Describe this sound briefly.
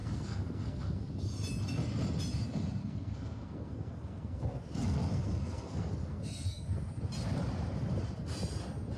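Double-stack intermodal well cars of a freight train rolling past close by: a steady, loud rumble of steel wheels on rail, with high-pitched wheel squeal coming and going several times.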